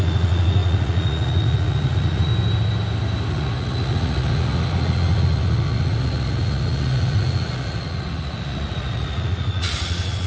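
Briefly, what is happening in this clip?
BNSF diesel freight locomotives and train rolling past close by, with a steady deep engine rumble and the run of wheels on rail.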